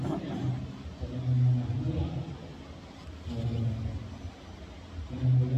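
A man's voice preaching in slow, drawn-out phrases with short pauses between them.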